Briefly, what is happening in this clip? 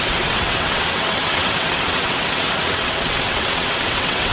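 Waterfall falling onto rocks and into a pool: a steady rushing hiss of water.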